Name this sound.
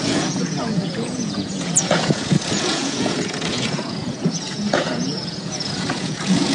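oars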